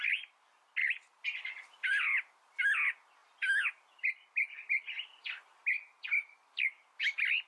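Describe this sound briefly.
California thrasher singing.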